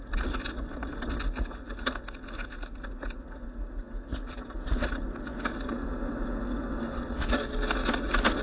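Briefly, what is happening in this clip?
Riding noise picked up by a bicycle-mounted camera: a steady low rumble and wind on the microphone, with frequent small rattles and knocks as the bike rolls over the pavement.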